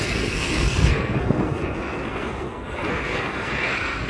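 Wind buffeting a handheld phone's microphone: a rough, low rumbling noise that gusts louder about a second in and eases later on.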